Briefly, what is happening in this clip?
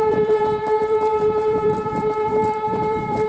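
E57 electromechanical air-raid-style siren sounding a steady, held tone with strong overtones: a call-out alarm summoning the volunteer fire brigade.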